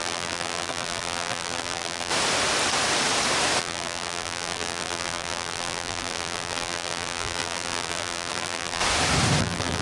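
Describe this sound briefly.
Heavy rain falling steadily on a river and trees, a dense even hiss.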